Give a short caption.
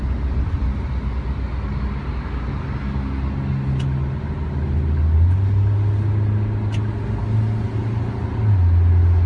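Road and engine noise inside the cabin of a moving 2018 Toyota All New Rush, heard from the rearmost passenger row: a steady low rumble.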